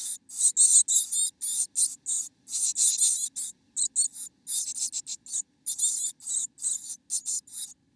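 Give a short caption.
Chickadee nestlings begging inside the nest box: a loud, high-pitched hissing chorus that starts suddenly.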